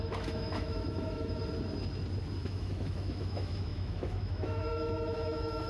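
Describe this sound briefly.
Passenger train running along the track, heard from the coach side, with a steady low rumble of wheels on rail. The locomotive horn sounds three long blasts.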